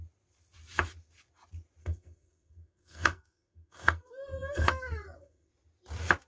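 Kitchen knife cutting through white onions and knocking on a wooden cutting board: about eight uneven chops. A brief high-pitched wavering sound comes around four and a half seconds in.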